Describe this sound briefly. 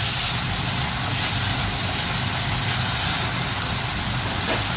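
Sliced pork frying in hot oil in a frying pan.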